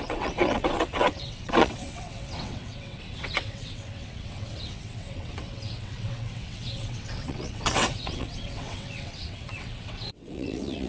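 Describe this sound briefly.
Hand-tool work on a plastic car bumper.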